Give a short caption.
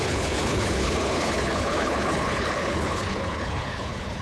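Freight cars rolling past at close range, their wheels clattering over the rail joints.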